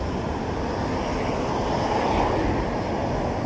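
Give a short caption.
Road traffic passing a street crossing: a steady rumble of vehicles.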